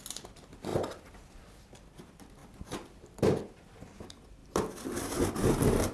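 Cardboard shipping box being opened: packing tape ripped off and the flaps rustled and scraped. A few short rips, then a longer rustling scrape over the last couple of seconds.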